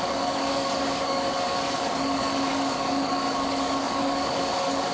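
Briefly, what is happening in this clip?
Dairy milking machine running in the milking shed: a steady mechanical hum with several held tones, from the vacuum system and pulsators working the clusters.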